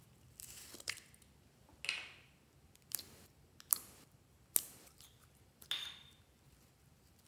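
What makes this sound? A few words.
jelly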